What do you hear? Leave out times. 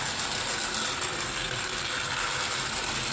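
Small battery-powered plastic toy train running around its plastic track, a steady whirring, clattering gear-motor sound.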